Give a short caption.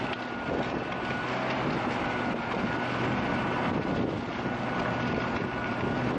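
Snowmobile engine running under way along a snowy trail, a loud steady whine that wavers slightly in pitch.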